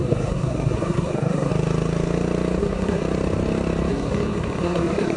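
Predator 212cc single-cylinder four-stroke engine on a minibike, running loud at a steady speed with its pitch holding level, held back by its governor.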